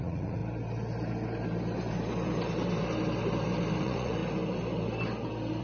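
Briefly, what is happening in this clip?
John Deere 60G compact excavator's diesel engine running steadily as it digs and swings its bucket.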